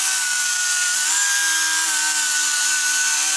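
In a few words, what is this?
die grinder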